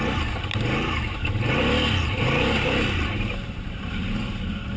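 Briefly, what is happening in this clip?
Can-Am Outlander 800 ATV's V-twin engine running under load, its revs rising and falling. A few sharp knocks come through.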